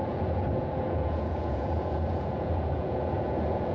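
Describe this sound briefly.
Steady road and tyre rumble inside a moving car's cabin.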